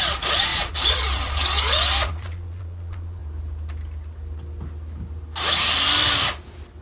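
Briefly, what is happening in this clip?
DeWalt cordless drill/driver backing screws out of a plywood panel in short runs.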